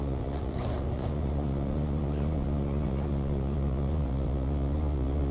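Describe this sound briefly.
A steady low hum with a constant high-pitched whine above it, unchanging throughout.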